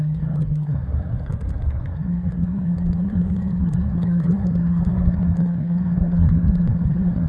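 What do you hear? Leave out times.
Coach cabin noise at motorway speed: a steady low engine drone over road and tyre noise.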